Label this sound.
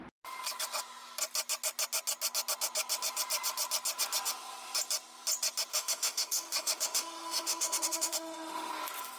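hand file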